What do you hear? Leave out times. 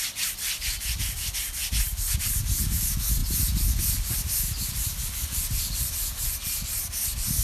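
An abrasive grip pad scrubbed back and forth over carved wood wet with paint stripper, in quick repeated scratchy strokes, working the last remnants of the old finish out of the grain.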